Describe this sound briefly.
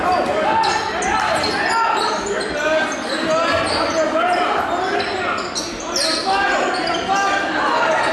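A basketball being dribbled on a hardwood gym court, with the thuds of the ball heard among many overlapping crowd and player voices in the reverberant gymnasium.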